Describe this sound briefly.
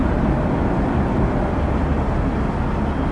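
Street ambience at night, a steady low rumble of idling vehicles and city noise.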